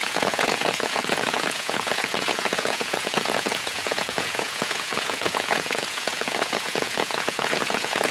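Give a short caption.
Heavy rain falling steadily, a dense patter of drops striking surfaces.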